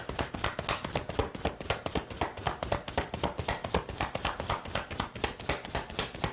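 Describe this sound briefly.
Tarot deck being overhand-shuffled by hand.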